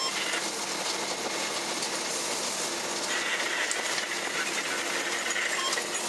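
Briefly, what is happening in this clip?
Fire engine driving, its engine and road noise heard steadily from inside the cab.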